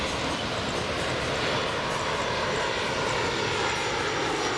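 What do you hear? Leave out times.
Jet engines of a Lion Air Boeing 737 on final approach, passing close overhead.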